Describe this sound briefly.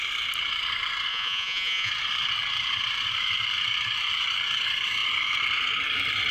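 Bachmann Class 20 model diesel locomotive running with its Howes sound file, heard from a camera riding on the model: a high-pitched whistle over the running noise of the wheels and motor.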